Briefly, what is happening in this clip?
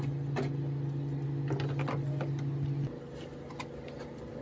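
A tablet and its packaging being handled on a table.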